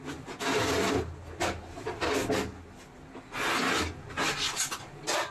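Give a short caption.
Parts of an opened induction cooktop being handled: the copper coil assembly and circuit board scraping and knocking against the glass top and bench, with two longer scrapes and a scatter of short knocks.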